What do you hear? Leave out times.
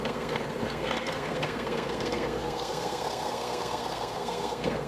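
Drill press running steadily, its 5/8-inch Forstner bit boring shallow recesses into wooden canoe seat frames to hide the nuts and washers. The cutting comes in stronger spells.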